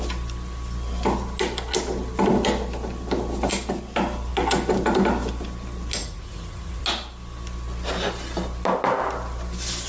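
Drill press Jacobs chuck being tightened by hand around the shank of a one-inch Forstner bit: scattered metallic clicks and short scrapes of the chuck and its key. Near the end, a hand brushes across the wooden table.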